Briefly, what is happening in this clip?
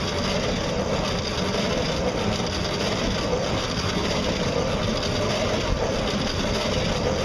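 Steady rushing noise of a small solar- and pedal-powered boat under way on choppy water, with a faint high steady tone.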